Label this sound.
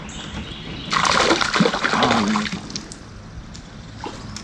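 water splash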